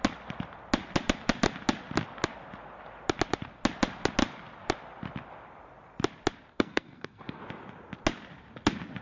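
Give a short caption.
Aerial consumer fireworks going off in quick succession.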